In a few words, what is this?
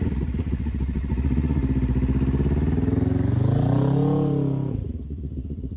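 motorcycle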